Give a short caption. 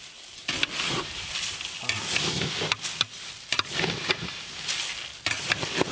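Crushed Lay's potato chips mixed with chopped onion, tomato and peanuts being stirred with long metal spoons in a large metal pot: a crackly, crunching rustle in irregular strokes.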